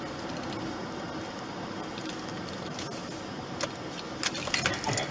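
Steady road and engine noise inside a moving car's cabin. A few short clicks or rattles come in during the last second or so.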